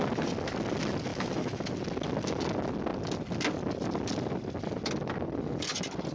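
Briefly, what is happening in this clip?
Loud wind buffeting on a phone's microphone, mixed with scraping and knocking as the phone is handled and rubs against a jacket.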